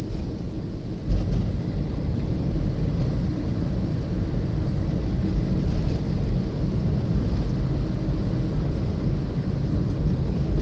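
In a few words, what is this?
car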